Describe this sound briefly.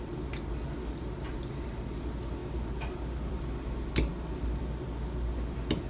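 Wet hair weave being pressed down and squished in a pot of hot water: soft squelching, with a few sharp clicks.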